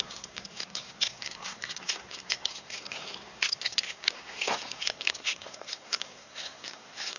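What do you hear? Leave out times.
A pointed tool being twisted into a piece of wood to bore a wide hole: faint scraping and small cracks of wood fibres in quick clicking bursts, with short pauses between.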